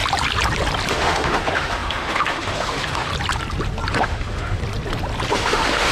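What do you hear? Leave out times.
Water splashing and sloshing in uneven swells, with wind rumbling on the microphone underneath.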